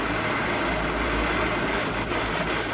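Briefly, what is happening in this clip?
Handheld butane gas torch burning with a steady hissing flame, heating a steel ax head until it glows orange.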